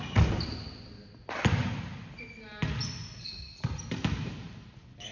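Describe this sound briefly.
A volleyball being struck and bouncing off hands and the gym floor in rallies: repeated sharp slaps that echo around the hall, with players' voices.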